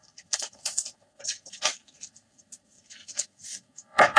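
Trading cards and a foil pack wrapper being handled: scattered light rustles and ticks, then three loud, sharp crackles a little after four seconds in.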